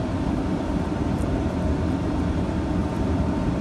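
Steady low rumbling background noise with no distinct knocks or clicks.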